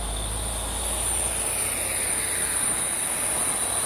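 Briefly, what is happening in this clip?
Heavy diesel trucks driving past.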